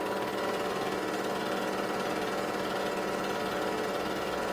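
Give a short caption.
8mm film projector running: a steady motor hum with the fast, even clatter of its film-advance mechanism.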